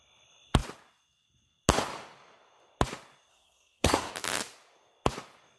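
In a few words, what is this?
fireworks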